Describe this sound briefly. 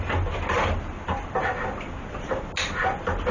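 Irregular clicks, knocks and rattles of plastic and metal parts being handled and pulled loose while a Gen 1 Toyota Prius hybrid battery pack is dismantled by hand, with its orange high-voltage cable and connector being worked free.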